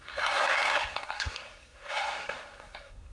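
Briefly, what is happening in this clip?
Roasted coffee beans poured and rattled in a glass bowl.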